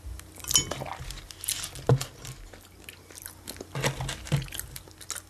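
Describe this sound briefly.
A person chewing and biting food close to the microphone.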